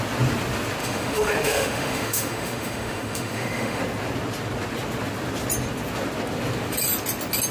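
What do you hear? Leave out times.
Light metallic clicks and taps of nuts and a small wrench on a scooter steering-damper bracket as the bolts are fitted and tightened.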